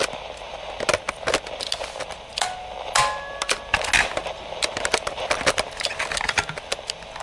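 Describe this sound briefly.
Vintage portable radio-cassette recorder's switches, slide controls and piano-key transport buttons being pressed, giving irregular sharp mechanical clicks and clunks, some louder than others.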